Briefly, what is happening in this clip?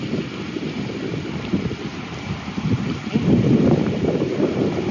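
Wind buffeting the phone's microphone in uneven gusts over the steady rush of river water running across a shallow rapid.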